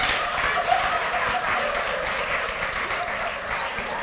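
Audience applauding, with many hand claps, mixed with laughter.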